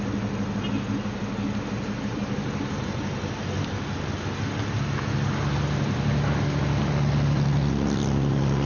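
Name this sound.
car engine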